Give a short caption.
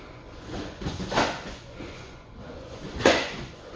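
Thuds and slaps of taekkyeon sparring: kicks and strikes landing on padded protective gear and feet stamping on a wooden floor. Several separate sharp hits.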